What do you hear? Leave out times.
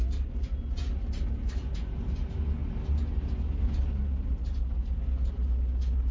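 A small truck driving, heard from inside its cab: a steady low engine and road rumble with frequent sharp rattles and knocks.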